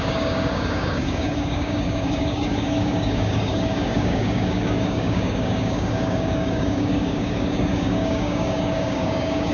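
Multirotor drone's motors and propellers humming steadily, a constant whir with a steady pitched drone over it.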